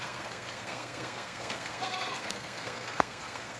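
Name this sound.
background noise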